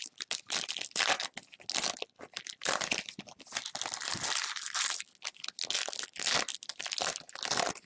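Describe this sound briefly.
Football card packs being torn open by hand: irregular tearing and crinkling of the wrappers as cards are pulled out.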